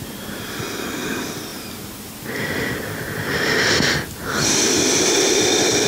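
Slow, deep human breathing, faint and close to the microphone: a soft breath, then a long in-breath building from about halfway, a short pause, and a louder out-breath near the end. This is the nose-in, mouth-out relaxation breathing of a yin yoga pose.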